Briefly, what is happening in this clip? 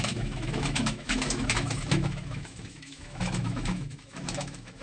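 Several domestic pigeons cooing.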